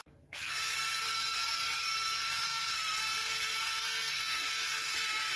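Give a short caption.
Electric motor and gearbox of a scale RC crawler whining steadily under load.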